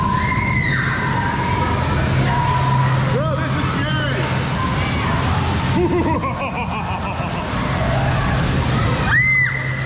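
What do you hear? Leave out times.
Lazy-river water sloshing and rushing around inner tubes inside an enclosed rock cave, under a steady low hum, with voices calling out briefly now and then.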